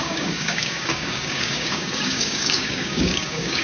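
Water running from a tap into a sink during face washing, a steady rush with short irregular splashes.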